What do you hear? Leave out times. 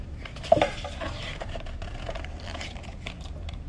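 Pages of a large hardcover photobook being turned and handled: faint paper rustling with a few soft taps.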